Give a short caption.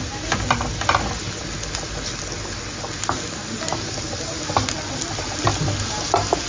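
Chopped mushrooms and onion sizzling in a non-stick frying pan as a wooden spatula stirs them, with scattered scrapes and taps of the spatula against the pan.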